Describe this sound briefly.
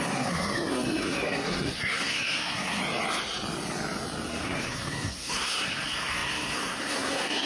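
Carpet-extraction stair tool and vacuum hose spraying and sucking water from carpeted stairs: a steady rushing hiss of suction that shifts in pitch as the tool moves, dropping away briefly a few times when it lifts off the carpet.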